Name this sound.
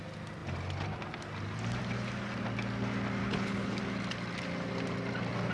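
bonfire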